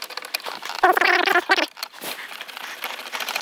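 Rustling and crinkling of packaging with small knocks as parts are pulled out of a cardboard box. About a second in, a short wavering voice-like call stands out above the rustling.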